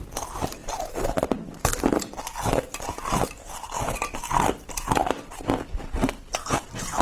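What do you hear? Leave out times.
Ice being bitten and chewed: a continuous run of quick, crackly crunches as chunks of ice break between the teeth.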